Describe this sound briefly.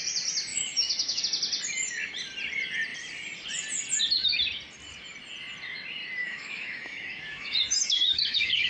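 Dawn chorus of several birds singing at once: European robin and wren songs, the wren's rapid high trills recurring several times, among the whistled phrases of a common blackbird.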